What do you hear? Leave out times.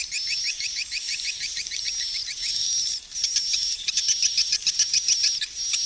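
Swiftlet lure call (suara panggil walet): a dense, continuous twittering of rapid high-pitched swiftlet chirps, played to draw swiftlets to a swiftlet house.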